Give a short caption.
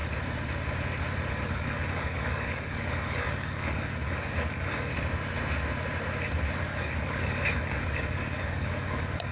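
Harley-Davidson V-twin motorcycle engine running at a steady cruising pace, with wind noise on the microphone.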